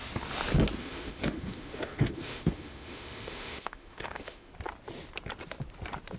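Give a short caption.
Clothing rustle and knocks as ice-fishing gear is handled by the hole.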